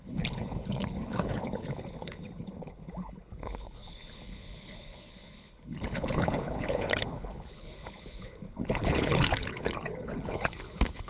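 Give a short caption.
A scuba diver breathing through a regulator underwater.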